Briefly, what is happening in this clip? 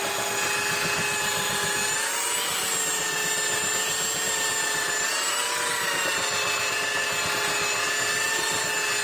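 Ryobi 3x18-inch belt sander running continuously with a steady whine as it sands the face of a log round.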